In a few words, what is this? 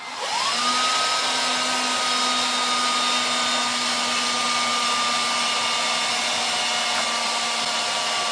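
cordless drill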